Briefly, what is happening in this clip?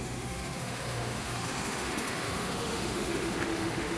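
Road traffic on a city avenue: cars and a bus driving past, engines and tyre noise, steady throughout.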